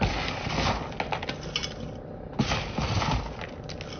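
Chunky orchid bark potting mix being pushed and packed by hand into a terra cotta pot, the chips clicking and rattling against each other and the clay in a run of short rustles and ticks, with a denser rustle a little past halfway.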